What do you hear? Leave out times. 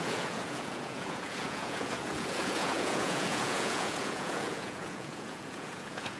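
Ocean surf.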